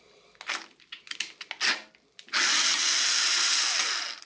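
Black & Decker cordless screwdriver running steadily for about two seconds, starting about halfway in, backing out a screw on a motorcycle's license plate bracket. A few light clicks and taps of the bit and bracket being handled come before it.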